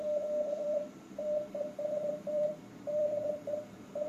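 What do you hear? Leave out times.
Morse code sidetone from a ham radio transceiver: a single steady mid-pitched tone keyed on and off in short and long elements.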